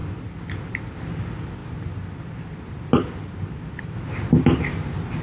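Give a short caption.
Scissors cutting through thick knit sweater fabric: scattered faint clicks and snips of the blades.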